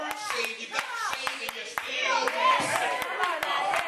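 Congregation clapping, the claps uneven and frequent, under several raised voices calling out.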